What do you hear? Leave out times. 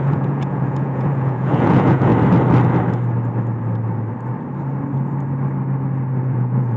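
Audi A3's engine droning inside the cabin while driving. The pitch creeps up slowly and steps down abruptly a few times at gear changes.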